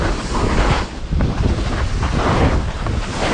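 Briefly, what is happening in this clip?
Skis sliding and scraping over snow during a downhill run, under heavy wind noise on the camera microphone.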